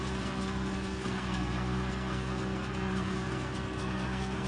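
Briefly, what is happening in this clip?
Tractor engine running steadily under load as it drives an offset tractor-mounted corn silage forage harvester chopping standing corn.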